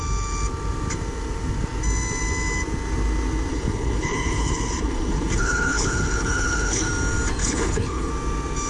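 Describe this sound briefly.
Lulzbot Mini 3D printer at work.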